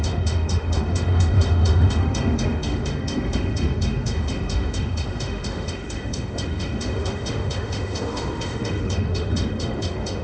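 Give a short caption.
Double-stack intermodal freight train rolling past: TTX well cars loaded with shipping containers, with a steady rumble of steel wheels on rail that swells and eases as the cars go by.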